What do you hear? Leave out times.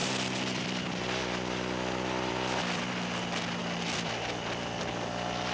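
Motorcycle engine on track at speed, with wind rushing over the mic.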